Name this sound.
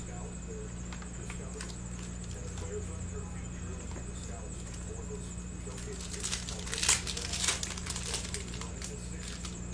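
shrink wrap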